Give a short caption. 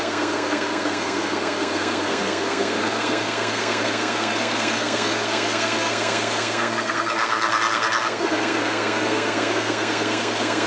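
High-powered countertop blender motor running steadily while blending garlic aioli mayonnaise as olive oil is streamed in. Its tone shifts a few times as the mixture emulsifies.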